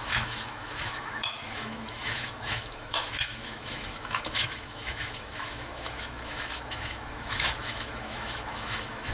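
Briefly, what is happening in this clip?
A metal spoon stirring a wet rice and vegetable filling in a ceramic bowl.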